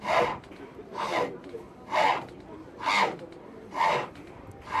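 A turning tool cutting a wooden workpiece on a treadle-driven spring pole lathe: a rasping cut on each down-stroke of the treadle, six times at about one a second, with quieter gaps as the pole springs back and the workpiece spins in reverse.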